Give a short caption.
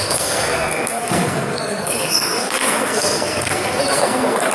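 Table tennis balls clicking off bats and tables: many short, high pings scattered throughout from rallies around the hall, over a steady murmur of voices.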